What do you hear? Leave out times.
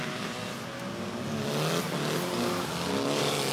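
Drift cars sliding in tandem on a wet track, their engines revving up and down with tyre noise as they slide.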